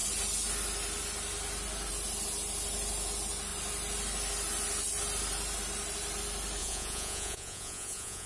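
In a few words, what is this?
spray gun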